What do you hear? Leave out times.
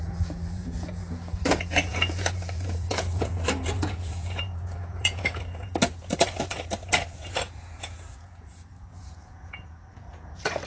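Metal dishes and trays clinking, knocking and scraping as they are hand-scrubbed and set down in a plastic washing basin, in irregular clinks throughout.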